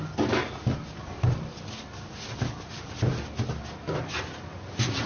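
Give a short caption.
A plastic dough scraper cutting through soft yeast dough and knocking on a wooden tabletop, with soft thuds as cut pieces of dough are set down.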